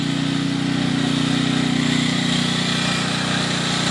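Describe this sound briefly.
An engine running steadily at idle, gradually getting louder. A few short, sharp knocks come through it.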